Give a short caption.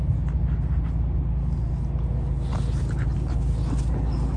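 Golden retriever puppy and brindle puppy play-wrestling quietly: soft scuffles, mouthing and panting, with no barking or growling. A steady low rumble runs underneath.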